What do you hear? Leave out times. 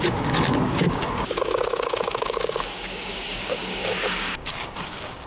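A swollen wooden block being worked loose and dragged out of the oven's firebrick opening: repeated knocks and scrapes of wood against brick.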